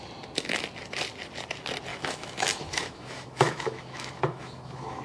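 Knife cutting through the crisp baked puff pastry crust of a burger pie: a run of irregular, crackly crunches and cuts.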